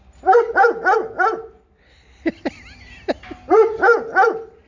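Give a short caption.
A dog barking in two quick runs of about four barks each. Between the runs come a few sharp clicks.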